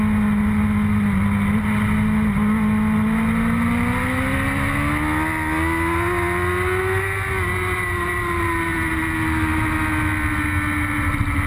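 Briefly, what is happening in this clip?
BMW S1000RR superbike's inline-four engine heard from onboard at high revs, its pitch rising and falling smoothly with the throttle through the corners, over a steady rush of wind.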